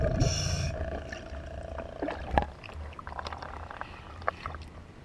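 Underwater noise picked up by a diver's camera. A low rumble and a brief hiss of bubbles fade within the first second or two, leaving faint scattered clicks and ticks.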